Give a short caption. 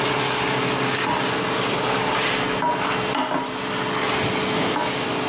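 A wooden spoon stirring spinach and chickpeas through a simmering tomato sauce in a stainless steel pan, over a faint sizzle. A few light taps of the spoon against the pan stand out from the steady hiss.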